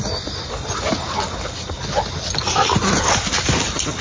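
A few faint, short animal calls close together about three seconds in, over a quiet outdoor background.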